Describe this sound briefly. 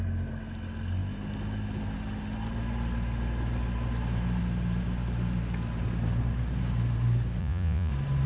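Tiller outboard motor running the boat at speed. After a quieter low hum.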